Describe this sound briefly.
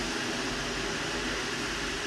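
Rubber-tyred driverless Paris Metro Line 1 train pulling out of the platform.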